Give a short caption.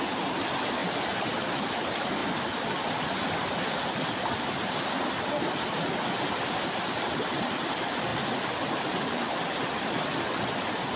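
River water running over rocks in shallow rapids, making a steady, even rush.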